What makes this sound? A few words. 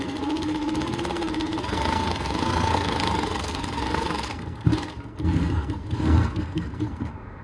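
sewing machine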